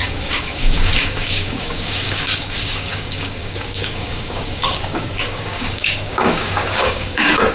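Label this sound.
cutlery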